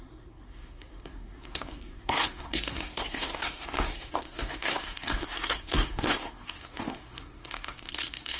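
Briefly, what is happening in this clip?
Card packaging crinkling and tearing as a 2019 Panini Contenders Draft Picks football card box is opened, its packs pulled out and a pack wrapper ripped open.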